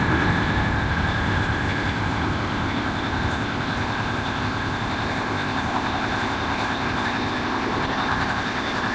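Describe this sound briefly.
Diesel railcar train's underfloor engines idling steadily.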